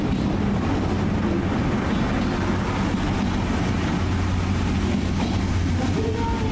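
Blue sleeper-train passenger coaches rolling past on departure: a steady rumble of steel wheels on the rails under a constant low hum.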